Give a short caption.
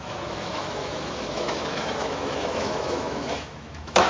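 Skateboarding across several cuts.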